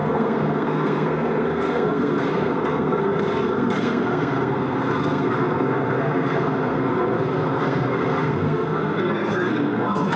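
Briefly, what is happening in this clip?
A documentary's soundtrack heard through a hall's loudspeakers: wind and water at a lakeshore, uneven and gusty.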